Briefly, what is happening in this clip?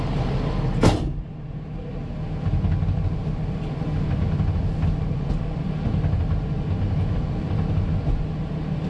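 Fire engine's diesel engine idling steadily, heard from inside the cab.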